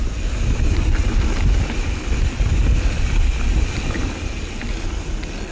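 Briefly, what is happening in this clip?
Mountain bike rolling over dirt singletrack, heard through an action camera's microphone: a steady low wind rumble on the mic and tyre noise.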